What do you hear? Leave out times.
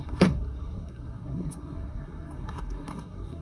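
Small hard-plastic slime tubs being handled: scattered light clicks and taps of plastic.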